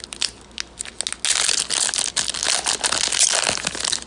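A trading card pack's wrapper being torn open and crinkled by hand: a few sparse crackles, then a dense burst of crinkling and tearing from about one and a half seconds in until near the end.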